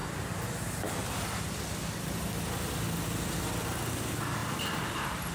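Steady rumble of road traffic on the street, with a faint click about a second in.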